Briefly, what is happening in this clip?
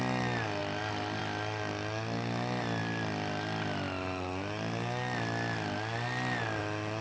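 An engine running.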